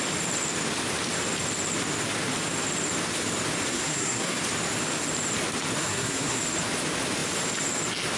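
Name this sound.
insect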